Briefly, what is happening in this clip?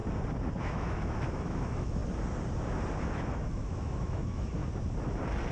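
Strong wind buffeting an action camera's microphone while riding a kite landboard, a loud, steady rumble that flutters in gusts.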